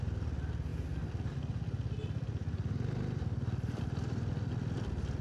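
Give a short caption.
Motorcycle engine running steadily at low riding speed, a fast low pulsing, with road and wind noise over it.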